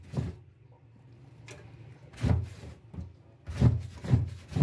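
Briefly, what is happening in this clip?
Soapy, wet cotton roti cloths scrubbed hard by hand on a steel sink's ridged drainboard.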